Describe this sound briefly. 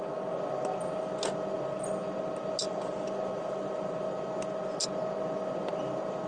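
Side cutters snipping model-kit parts off a plastic sprue: sharp, single clicks at irregular intervals, about a dozen in all, over a steady hum.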